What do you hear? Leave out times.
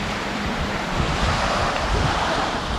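Small waves breaking and washing up on a sandy beach, with wind buffeting the microphone.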